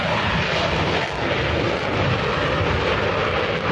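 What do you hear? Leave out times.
Military fighter jet taking off and climbing away, its jet engine giving a loud, steady roar throughout.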